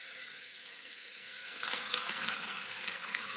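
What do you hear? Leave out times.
Battery-powered Thomas & Friends toy trains running on plastic track: a steady whirring, rattling gear-motor sound.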